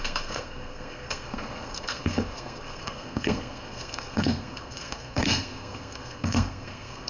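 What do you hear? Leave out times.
Hard plastic top loaders clicking against one another as cards are flipped one at a time from the front to the back of a hand-held stack: a few faint handling taps.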